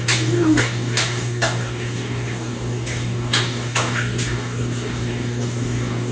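LG TurboDrum top-loading washing machine draining the last rinse water. The drain pump runs with a steady low hum under the noise of the water, and about a dozen irregular sharp clicks sound over it.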